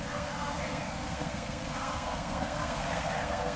"Round midnight March 25 2020" Soundscape
Chapter XXII of Ascolto il tuo cuore, città, I listen to your heart, city
Wednesday March 25th - Thursday 26nd 2020. Fixed position on an internal terrace at San Salvario district Turin, fifteen days after emergency disposition due to the epidemic of COVID19. Same position as previous recording.
Start at 11:35 p.m. end at 00:21 a.m. duration of recording 45'36''.
25 March 2020, 23:35